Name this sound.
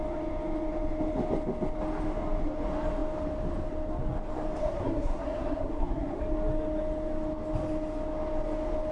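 train horn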